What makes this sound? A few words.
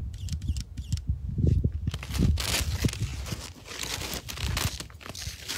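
rustling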